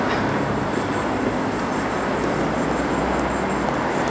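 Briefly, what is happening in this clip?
Steady hum of city street traffic.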